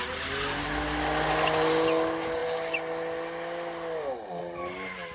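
BMW doing donuts: the engine is held at high revs while the rear tyres spin and squeal. The revs drop sharply about four and a half seconds in.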